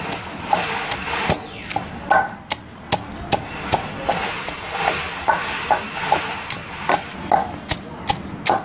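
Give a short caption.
Wooden pestle pounding fresh coriander, mint, chillies and garlic in a deep mortar, grinding them into a chutney paste.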